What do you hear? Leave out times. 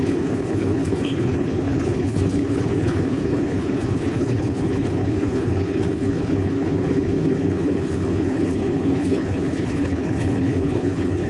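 Diesel engine of a Manitou TLB 844S backhoe loader running steadily at constant speed, a loud even drone with no change in pitch.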